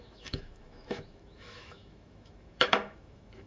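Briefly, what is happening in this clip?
A chef's knife knocks against a wooden end-grain cutting board as it finishes cutting through a smoked brisket pastrami.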